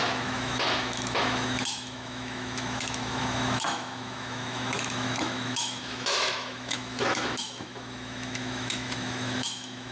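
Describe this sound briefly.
Irregular sharp metallic clicks and clinks from a hand wrench as the hex-socket bolts on a gear pump's end plate are tightened to 40 foot-pounds, over a steady low hum.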